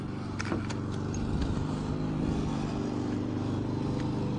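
A motor vehicle engine running at a steady drone in the background. A few light metal clicks from a socket wrench on the car battery's negative terminal come under a second in and again shortly after.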